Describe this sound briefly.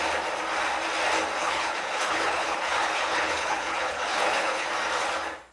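Hand-cranked 3D-printed plastic gear train and cams running fast, a steady dense whirring rattle of plastic gear teeth meshing.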